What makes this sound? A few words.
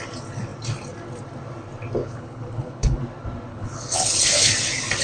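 water tap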